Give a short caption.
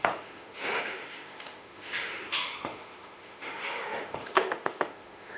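Pet squirrel's claws scrabbling and tapping on a hard laminate floor while it play-wrestles with a hand: irregular sharp clicks mixed with short scratching scuffles.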